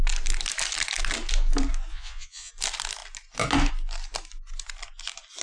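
Wrapper of a 2020-21 Select basketball hobby card pack being crinkled and torn open by hand: a dense crackling tear over the first two seconds, then two sharper rips and scattered crinkles as the cards are pulled out.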